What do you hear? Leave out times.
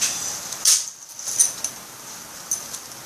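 Plastic pen parts clicking and tapping as they are handled and set down on a table, in a few separate clicks.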